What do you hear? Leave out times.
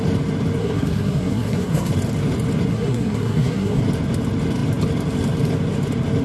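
Steady whirring hum of a kitchen fan.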